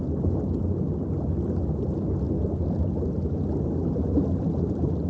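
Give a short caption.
Steady, muffled underwater ambient noise, heard through a camera sealed in an underwater housing, mostly low in pitch and without distinct events.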